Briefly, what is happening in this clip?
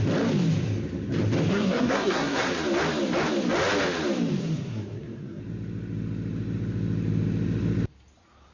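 A few sharp clicks.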